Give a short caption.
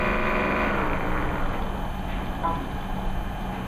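Low steady hum.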